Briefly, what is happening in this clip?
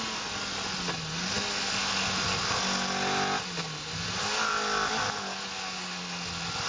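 Caterham R400's engine heard from inside the open cockpit at speed on track, revving hard.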